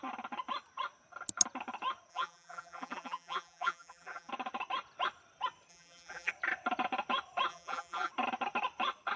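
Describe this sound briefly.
White-breasted waterhen calling.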